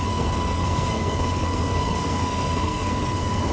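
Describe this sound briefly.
Cabin noise inside a UH-60 Black Hawk helicopter in cruise flight: a steady rush of rotor and engine noise with a constant high whine, unchanging throughout.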